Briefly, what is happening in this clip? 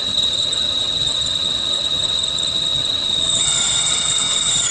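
Alternator belt squealing on a just-started Mitsubishi 6A13 V6.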